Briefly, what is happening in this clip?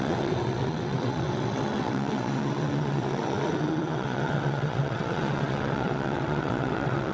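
Trams and road traffic running through city streets.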